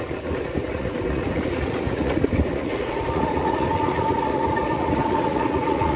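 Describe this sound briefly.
Small wooden boat's motor running steadily while under way.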